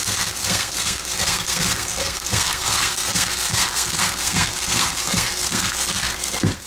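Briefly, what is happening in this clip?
A plastic-gloved hand tosses cucumber and onion pieces in chili seasoning in a glass bowl, giving soft, wet squishing and glove crinkling in a quick repeated rhythm.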